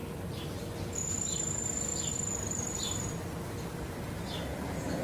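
Forest ambience: an insect sings one thin, high, steady note for about two seconds, starting about a second in. Short high chirps repeat every half second or so throughout, over a low steady background rumble.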